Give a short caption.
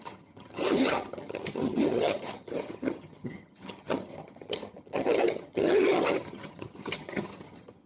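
Zipper of a small sling pouch being worked in several short rasping pulls, with rustling as the bag and its strap are handled. A single sharp click late on.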